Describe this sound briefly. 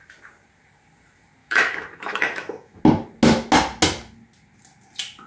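Eggs being cracked on the rim of a plastic measuring jug.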